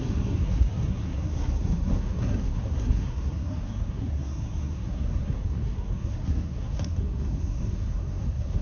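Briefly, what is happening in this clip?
Steady low rumble of a car driving slowly on an icy, snow-covered highway, heard from inside the cabin.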